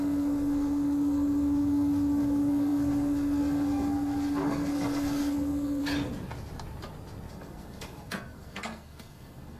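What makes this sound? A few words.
fueling machine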